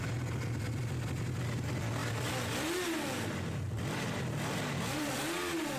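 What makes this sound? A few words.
engine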